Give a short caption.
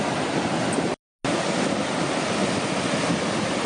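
Surf breaking and washing up a sandy beach in a steady rush, with wind on the microphone.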